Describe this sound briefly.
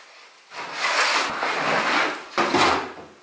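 Handling noise: clothing rustling as a coat comes off, and several knocks and scrapes from a hard guitar case being lifted and moved.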